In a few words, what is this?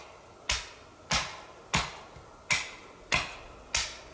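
saw and axe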